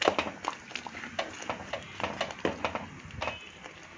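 A spatula stirring thick mango curry in a pan, mixing in masala powder: irregular knocks and scrapes of the spatula against the pan, a few a second, thinning out about three seconds in.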